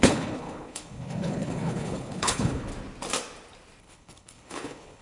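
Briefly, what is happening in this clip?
Mazda5's rear sliding door pulled open by hand: sharp clicks.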